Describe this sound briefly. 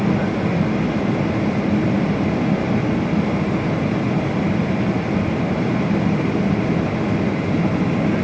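Steady drone of a jet airliner's engines and rushing airflow, heard inside the passenger cabin from a window seat near the engine while the aircraft descends.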